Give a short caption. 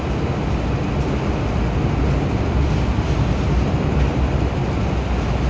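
Steady low rumble of an MTR M-Train electric multiple unit moving along an underground platform, heard through the platform screen doors.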